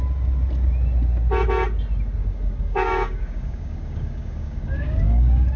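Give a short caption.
Car engine and road rumble heard from inside a car's cabin in traffic.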